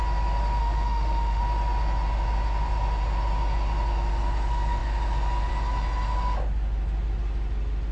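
Truck camper's electric jacks running under remote control as the camper is lowered onto the flatbed: a steady motor whine that stops about six and a half seconds in, over a steady low rumble.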